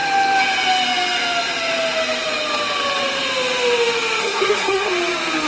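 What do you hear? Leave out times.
Zip line trolley's pulley wheels whining along the steel cable as a rider comes in: one long whine that falls steadily in pitch as the trolley slows.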